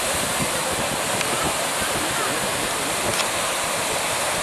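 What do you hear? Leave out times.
Sea surf breaking on shoreline rocks and washing in foam, a steady rushing noise, with wind buffeting the microphone.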